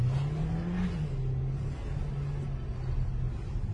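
Car engine accelerating, heard from inside the cabin over road noise: its pitch rises for about a second, drops back and holds steady, then fades near the end.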